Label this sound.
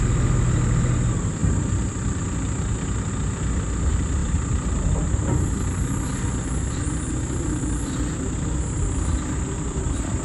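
truck engine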